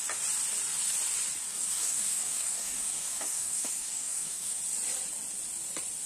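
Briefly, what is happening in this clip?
Tomato pieces sizzling steadily in hot oil, with a steel ladle scraping and knocking against the pan a few times.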